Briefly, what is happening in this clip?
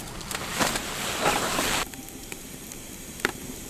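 Rustling of tent fabric and bedding as someone moves about inside a small tent.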